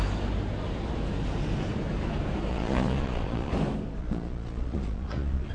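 Aluminium passenger ferry's engines running at the berth: a steady low rumble, with a few faint knocks between about two and a half and four and a half seconds in.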